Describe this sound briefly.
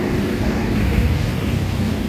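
Wet-street ambience.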